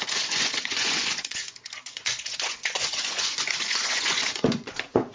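Crinkly plastic wrapper being torn and pulled off a plastic cupcake-shaped toy capsule, then a few plastic knocks as the capsule's lid is twisted and pulled open near the end.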